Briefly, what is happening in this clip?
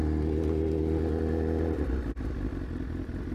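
Superbike's inline-four engine pulling hard through the gears.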